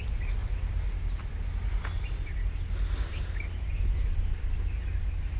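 Birds chirping here and there over a steady low rumble.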